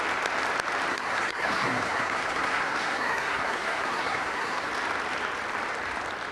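Sustained applause from a roomful of people clapping, dying away at the very end.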